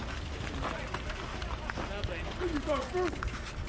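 Several people talking in the background, with a steady low rumble of wind on the microphone and a few short clicks.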